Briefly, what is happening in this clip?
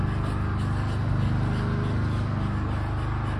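A steady low motor hum with a droning pitch.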